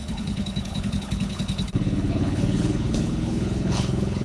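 An engine running steadily with a rapid low throb, which gets louder about one and a half seconds in. A short hiss sounds near the end.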